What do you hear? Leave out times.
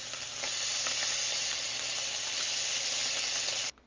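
Ground meat sizzling loudly in a frying pan.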